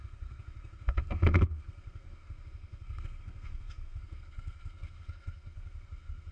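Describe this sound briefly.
Honda CRF50's small single-cylinder four-stroke engine running at low speed.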